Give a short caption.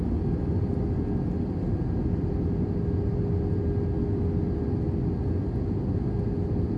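Cabin noise of an Airbus A320-family airliner in flight: a constant roar of jet engines and rushing air with a steady droning tone running through it.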